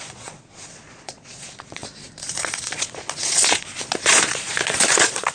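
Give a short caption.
Paper mail envelope being torn open and its contents handled.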